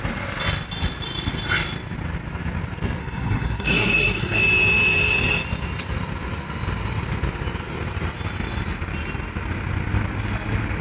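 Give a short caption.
Road traffic noise: a steady low rumble of passing vehicles.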